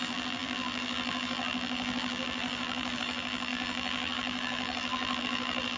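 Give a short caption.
Engine-driven sawmill running steadily, its engine and blade giving a constant hum with a high whine as mahogany slabs are fed through to be cut.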